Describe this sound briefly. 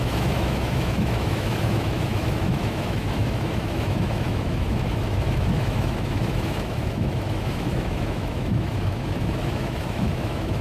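Heavy rain pelting a car's windshield and body, heard from inside the moving car, with a steady low road-and-engine rumble underneath.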